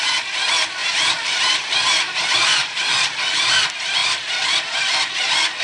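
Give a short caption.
Wiha speedE II electric screwdriver on its minimum setting, its motor whining steadily as it drives a receptacle's mounting screw into a plastic wall box. The whine wavers slightly and dips a little in pitch early on.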